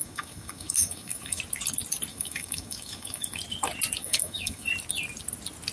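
Kittens eating wet cat food from a plate: faint wet lapping and chewing clicks, with one sharper click about half a second in.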